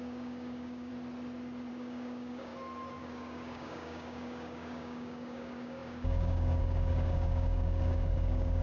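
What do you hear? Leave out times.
Bobcat skid-steer loader's diesel engine running steadily, heard at a distance.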